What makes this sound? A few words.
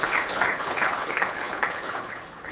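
applause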